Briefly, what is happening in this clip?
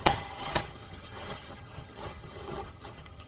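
Hands handling a plug-in energy meter and power strip: a few light clicks and knocks with faint rubbing between them.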